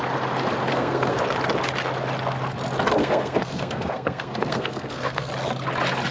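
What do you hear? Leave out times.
Water splashing and lapping against the hull of a small plywood sailing skiff, with wind on the microphone and scattered knocks and clicks from gear aboard.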